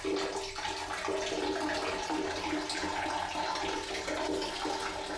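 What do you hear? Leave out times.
Water running steadily, with a steady hum underneath.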